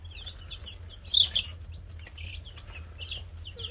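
Brood of Buff Orpington chicks peeping: many short, high chirps overlapping, with one louder chirp about one and a half seconds in. A low steady hum runs underneath.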